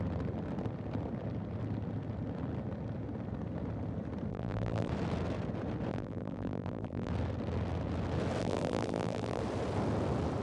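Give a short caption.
Steady drone of an aircraft engine heard from on board, with a low hum and faint steady tones.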